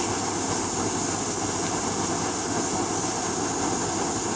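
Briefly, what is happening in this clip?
Compressed air hissing steadily out of a CPMAS probe's magic-angle-spinning stator, escaping because parts that should hold the gas in are not yet fitted, so the rotor does not spin.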